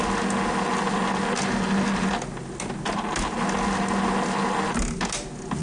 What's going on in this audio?
Inkjet printer: Print multiple pages.